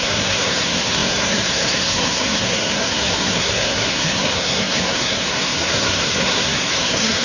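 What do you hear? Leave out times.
Wide waterfall pouring over a rock ledge into a pool: a steady, even rush of falling water.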